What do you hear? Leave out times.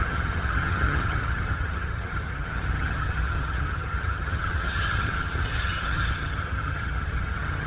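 Steady wind rumble on a helmet-mounted camera over the drone of a Yamaha Mio Classico scooter riding through traffic, with a couple of brief bumps along the way.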